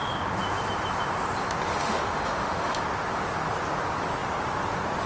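Steady outdoor background hiss, with a faint high thin tone lasting about a second near the start and a few soft clicks.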